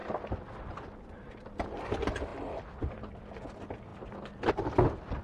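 Cardboard box of a washing machine being opened by hand: cardboard rustling and scraping as the flaps are worked open, with a few sharp knocks near the end.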